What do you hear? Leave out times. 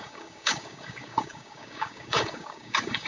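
Irregular plastic clicks and taps from handling a toy crossbow as darts are pushed into the dart holder on it, a few sharp clicks standing out among fainter ticks.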